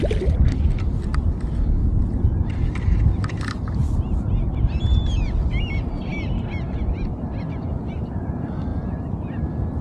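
Wind rumbling on the microphone, with a few short clicks in the first half. About five seconds in comes a quick run of short bird calls, followed by a few fainter whistles.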